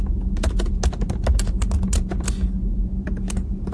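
Typing on a computer keyboard: a quick run of key clicks that thins out about two and a half seconds in, over a faint steady hum.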